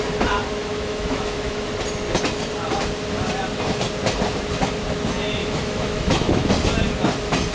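Moving train heard from inside the carriage: a steady rumble of wheels on rails with irregular clicks from the rail joints, and a steady hum that fades out about five and a half seconds in.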